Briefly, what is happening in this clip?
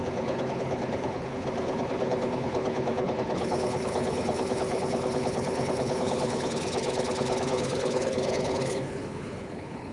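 Atlas 330.1 crane's hydraulic system running as its control levers are worked.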